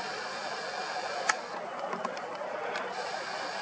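Low, steady outdoor evening background hiss with two sharp clicks, about one and a half seconds in and again near the end, from handling the camera as it zooms in on the mast.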